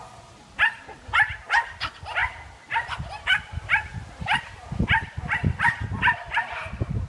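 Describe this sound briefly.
A dog barking excitedly over and over, in quick runs of sharp barks with short pauses between.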